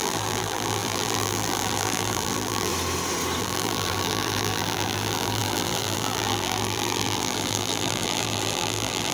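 Tractor-driven wheat thresher running steadily under load. The drum and fan make a continuous mechanical din over the tractor engine, with a low throb pulsing about twice a second.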